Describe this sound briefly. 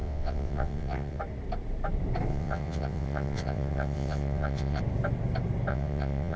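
DAF CF 400 truck's diesel engine running under way, heard inside the cab.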